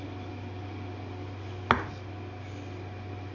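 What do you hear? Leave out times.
A steady low hum.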